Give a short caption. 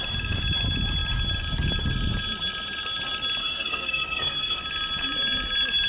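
Railway pedestrian-crossing warning signal sounding continuously, a steady high ringing tone that warns of an approaching train.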